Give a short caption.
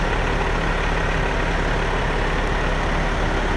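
2007 Caterpillar C15 inline-six diesel engine idling steadily.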